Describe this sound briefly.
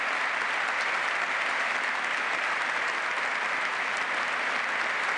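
Sustained applause from a large audience giving a standing ovation. It breaks out suddenly and holds at a steady, loud level.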